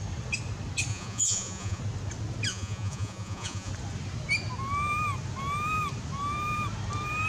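Baby macaque calling: a few short, sharp squeaks, then from about four and a half seconds in, four pitched cries in a row, each about half a second long and rising then falling.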